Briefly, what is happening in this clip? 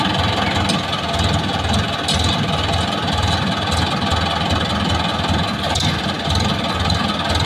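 Swaraj tractor's diesel engine running steadily under load, with a few short sharp knocks.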